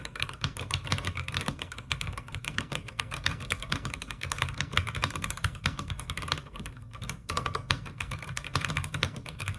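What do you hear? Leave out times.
Fast, continuous typing on an E-DRA EK375 Pro mechanical keyboard, with stock E-DRA red linear switches under PBT keycaps on a foam-dampened PC plate: a dense stream of key clacks.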